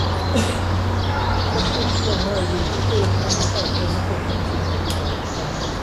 ул. Трудовая, дом, г, Костянтинівка, Донецька область, Украина - Мужская перебранка, детские голоса и звуки машин
Звук: Zoom H2n
Донецька область, Ukraine, 28 October 2018, ~11:00